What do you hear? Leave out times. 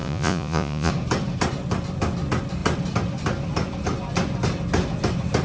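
Steady hum of a coal forge's electric air blower.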